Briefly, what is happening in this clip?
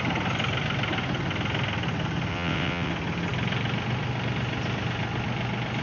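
Yanmar EF393T tractor's diesel engine running steadily under load as it drives a rear rotary tiller through the soil.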